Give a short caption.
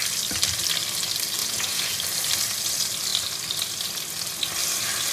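Hot sesame oil sizzling steadily in a nonstick frying pan, with a fine scattered crackle.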